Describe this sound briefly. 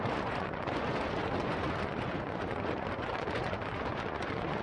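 Wind buffeting the phone microphone in the open carriage of a moving metre-gauge electric train, with the train's running noise underneath. It is a steady, loud rush with no let-up.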